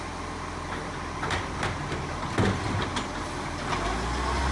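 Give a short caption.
Side-loader garbage truck working its automated bin arm.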